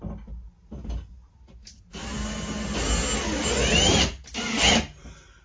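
A few handling clicks, then a cordless power driver runs for about two seconds and once more briefly, driving Torx screws through the drywall for a clothes-rod bracket. The installer doubts these two screws went into wood.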